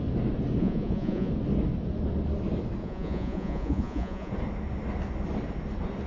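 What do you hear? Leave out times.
Cabin sound of a JR Hokkaido H100 diesel-electric railcar under way: a continuous diesel drone with rail noise and a few wheel clicks over rail joints.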